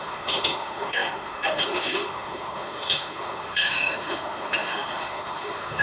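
Metal slotted spatula scraping and clinking against a stainless steel frying pan as ghee-toasted bread slices are lifted out, a handful of light, scattered clinks.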